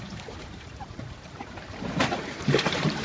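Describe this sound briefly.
Seawater lapping and trickling against a concrete sea wall.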